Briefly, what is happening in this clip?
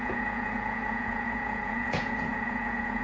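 Thermomix food processor running steadily at low stirring speed while it fries a leek sofrito, giving a constant hum with a high whine.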